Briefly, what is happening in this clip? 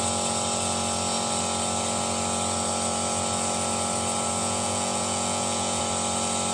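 Steady machine whine and hum with a constant hiss of air, unchanging throughout, from an engine carbon-cleaning setup at work, its hanging cleaner canister driven by compressed air.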